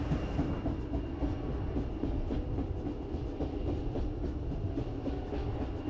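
White Pass & Yukon Route passenger train running along the track, heard from the open platform between coaches: a steady low rumble of the wheels on the rails with a regular light clicking over the rail joints.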